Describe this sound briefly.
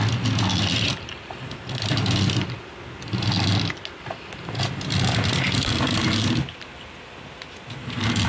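RC Mecha-Dog robot dog toy walking on a wooden floor: its small electric motor and gears whir and its plastic legs clatter.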